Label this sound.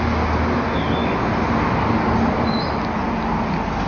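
outdoor ambience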